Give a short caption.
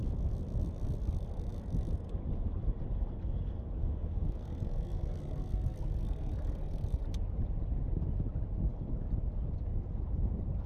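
Wind rumbling steadily on the microphone over the water.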